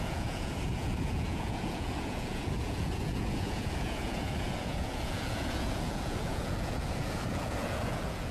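Sea surf breaking and washing up the sand in a steady rush, with wind buffeting the microphone in low, uneven rumbles.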